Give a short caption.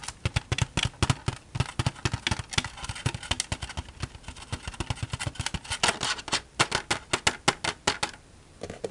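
Scratching and rubbing on a small box in quick, dense strokes.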